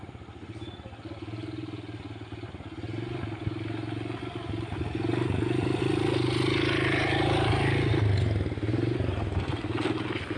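Two small motorcycles riding past on a rough road. An underbone motorbike's engine hum grows louder as it approaches and peaks as it passes, with an automatic scooter close behind whose engine comes in near the end.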